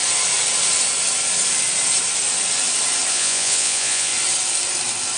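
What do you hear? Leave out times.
MCA 600 portable band sawmill, driven by a 15 hp electric motor, running its bimetal band blade through a log in a steady sawing cut with a strong hiss.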